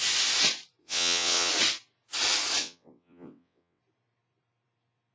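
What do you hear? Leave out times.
A compressed-air blow gun fires five short bursts of hiss into the seam of a two-part plaster mold, driving the cast halves apart. Small knocks and scrapes from handling the mold pieces come between the bursts.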